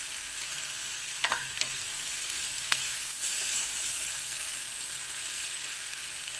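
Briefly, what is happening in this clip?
Bean sprouts, cabbage and carrot sizzling steadily in a hot wok while being tossed with wooden spatulas, with a few sharp knocks of the spatulas against the pan.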